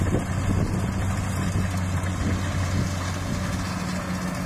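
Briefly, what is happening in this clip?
Kubota DC70 rice combine harvester's diesel engine running at a steady low hum as the machine bogs down in soft, waterlogged paddy mud, its tracks barely able to move.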